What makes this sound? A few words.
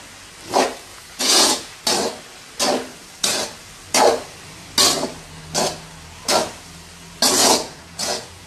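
spoon in pot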